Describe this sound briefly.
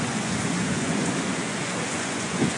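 Heavy thunderstorm rain pouring steadily.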